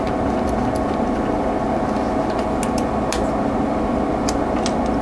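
Small clicks and taps of RF coaxial cable connectors being handled and fitted to an amplifier's input and output, with one sharper click a little past two and a half seconds in, over a steady hum from the bench test equipment.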